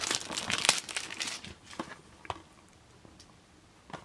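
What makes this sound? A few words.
plastic wrap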